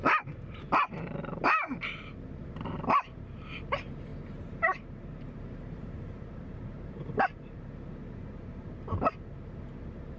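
Yorkshire terrier barking inside a car: about eight sharp barks, close together at first and then further apart. She is barking at someone getting into the car next to hers.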